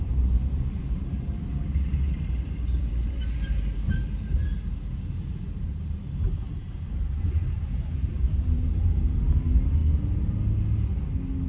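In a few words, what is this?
car engine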